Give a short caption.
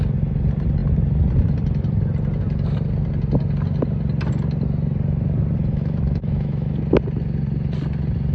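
A small engine runs with a steady low hum, with scattered sharp clicks and knocks on top.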